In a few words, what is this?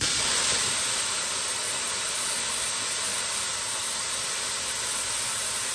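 plasma cutter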